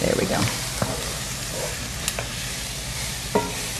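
Chopped shiitake mushrooms and water chestnuts sizzling steadily as they sauté in hot oil in a pan, with a few light clicks from a utensil.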